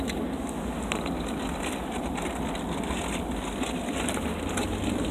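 Steady low rumble of a car's interior, with a few faint clicks.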